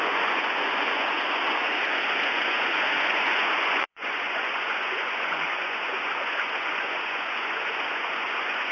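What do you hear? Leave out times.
Rushing water of a rainforest stream and a waterfall pouring down a rock face: a steady, even hiss.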